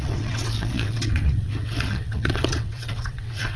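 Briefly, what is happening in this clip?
A domestic cat eating from a shallow dish: small, irregular clicks and smacks of chewing and licking, with a few slightly louder crunches.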